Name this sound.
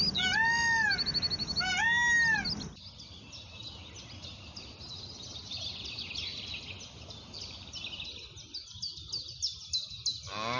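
peafowl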